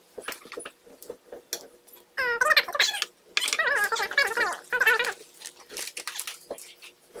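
Two high-pitched, voice-like calls that rise and fall in pitch, a short one about two and a half seconds in and a longer one of about a second and a half right after it. Light clicks and taps of metal tongs on the hot plate run between them.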